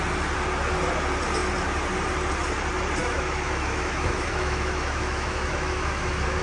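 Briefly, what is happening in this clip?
Steady low rumble and hum of a bus station, from idling coaches and machinery, with a constant mid-pitched hum and indistinct voices in the background.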